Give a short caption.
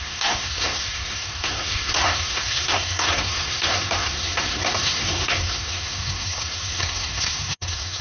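Chopped onions and green chillies sizzling steadily in hot groundnut oil in a steel wok.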